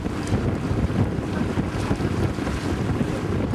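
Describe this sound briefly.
Wind buffeting the microphone over the rush of choppy water against a moving boat, with the boat's motor droning steadily underneath.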